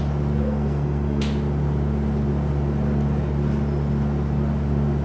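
A steady machine-like hum made of several fixed low tones, with two short sharp ticks about a quarter second and a second in.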